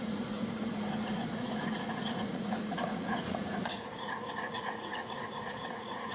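Steel spoon stirring and scraping in a bowl, mixing powder and water into a smooth paste, with light rapid clinks; a sharp click about halfway through and another near the end.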